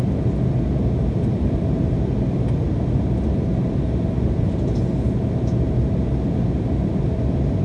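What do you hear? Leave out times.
Steady cabin noise of a jet airliner in flight, heard from inside the cabin: an even low rumble of engines and airflow, with a faint steady hum over it.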